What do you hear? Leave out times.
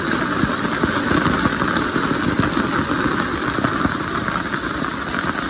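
Heavy rain falling steadily, with a dense spread of close drop hits.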